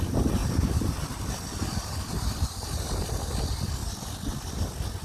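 Steady low rumble of tyres rolling over a paved path and wind on the microphone while riding, with small irregular knocks from bumps.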